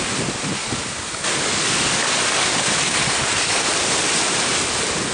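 Sea surf washing in over a beach in shallow water, with a swell of rushing water about a second in, and wind buffeting the microphone.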